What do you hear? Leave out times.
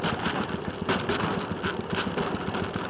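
Small engine of a railroad speeder (track motorcar) running steadily as it travels along the rails, with a fast, even pulsing beat.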